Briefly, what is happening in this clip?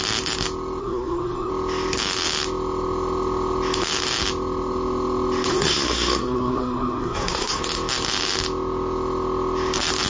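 MIG welder laying short stitch welds on a butt joint in thin sheet metal.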